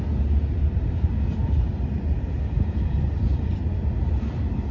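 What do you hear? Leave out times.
A freight train of PKP Cargo Falns bogie hopper wagons rolling past close by. There is a steady low rumble of wheels on rail, clacking over the rail joints, and faint squealing now and then.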